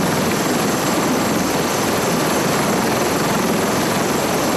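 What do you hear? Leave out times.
CH-46 Sea Knight tandem-rotor helicopter running on the ground with both rotors turning: a steady rush of turbine and rotor-blade noise.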